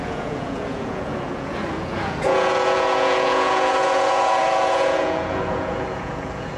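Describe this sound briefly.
An approaching GE ET44AC freight locomotive with a rumble that grows louder throughout. Its horn sounds two long blasts.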